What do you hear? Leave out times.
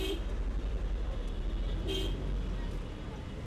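Road traffic: a steady low engine rumble.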